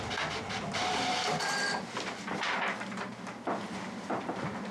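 Inkjet all-in-one printer printing: a sharp click, about a second of whirring paper feed with a faint whine, then several separate sharp clicks.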